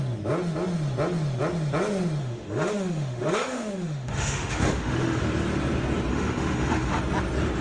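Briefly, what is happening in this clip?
Kawasaki Z900 inline-four revved hard through an aftermarket exhaust in about ten quick throttle blips, each climbing and dropping straight back.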